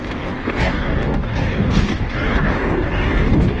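Scott Ransom full-suspension mountain bike running fast down hard-packed dirt singletrack: a steady rumble of tyres and rushing air, with a quick, uneven run of rattles and knocks from the bike over the bumps.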